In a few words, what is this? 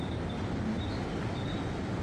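ambient noise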